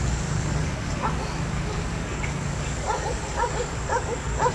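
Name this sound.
dog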